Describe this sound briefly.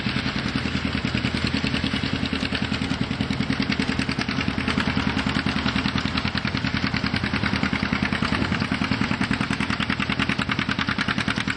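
John Deere two-cylinder tractor engine running steadily, its fast, even popping beat unbroken throughout.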